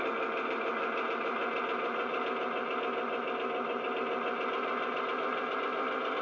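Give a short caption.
Sound system of a large-scale B&O E8 model diesel locomotive playing a diesel engine sound while the model stands still: a steady, buzzy engine drone with little deep bass.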